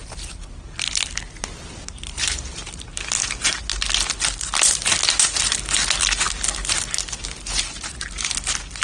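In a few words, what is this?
slime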